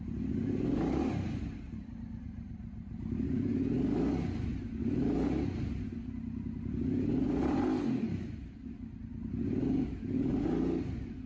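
Triumph Speedmaster 865's parallel-twin engine idling and being revved, with about six blips of the throttle that rise and fall back to idle.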